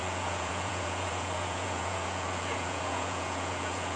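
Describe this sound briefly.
Steady airliner cabin noise during the climb after take-off: engine and airflow noise holding an even level, with a constant deep hum under it.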